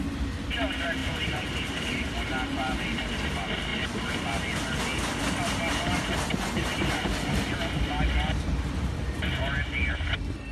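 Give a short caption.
Freight train of autorack cars rolling past with a steady heavy rumble of wheels on rail.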